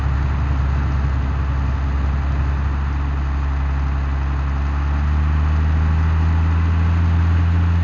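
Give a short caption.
Case IH CVX 150 tractor's diesel engine running at a steady speed.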